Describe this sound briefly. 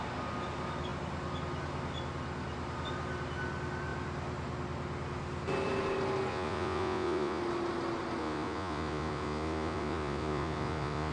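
Class 68 diesel-electric locomotive's Caterpillar V16 engine idling steadily in the station.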